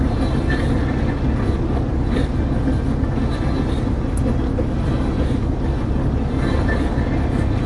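A passenger ferry under way, its engines giving a steady low rumble.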